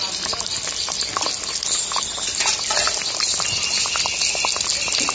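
A pumpkin and fish sour curry simmering in an iron kadai: faint bubbling with many small scattered pops.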